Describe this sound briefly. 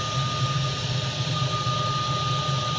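Laguna SmartShop II CNC router's spindle running with a steady high whine over a low hum while it routes a sheet of board.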